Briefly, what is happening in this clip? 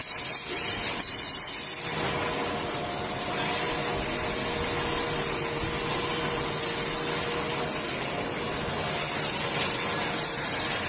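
Automatic toilet-paper-roll bandsaw cutting machine running: a steady, loud, hissing whir of the band blade and its motors.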